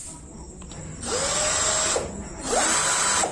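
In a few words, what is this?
cordless drill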